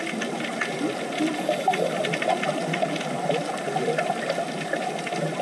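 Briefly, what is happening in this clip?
Underwater sound picked up through a camera housing: a steady hiss with scattered crackling clicks.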